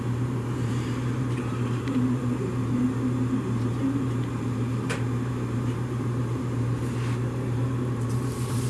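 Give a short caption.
Battered Oreos frying in a pan of hot oil, sizzling and bubbling over a steady, loud low kitchen hum.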